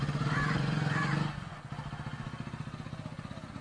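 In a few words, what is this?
engine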